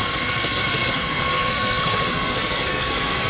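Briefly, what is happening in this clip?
Ultrasport 496 ultralight helicopter running on the ground with its main rotor turning, a steady engine-and-rotor drone with a whine whose pitch creeps slowly upward as it runs.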